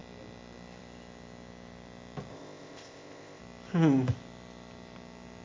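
Steady electrical mains hum from the sound system, with a faint click near the middle. A short voice sound that falls in pitch, lasting under half a second, comes about four seconds in and is the loudest thing heard.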